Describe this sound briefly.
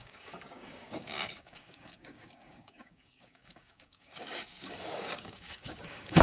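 Coiled spring drain cable being worked and drawn back out of a floor drain pipe, with faint scraping and rustling.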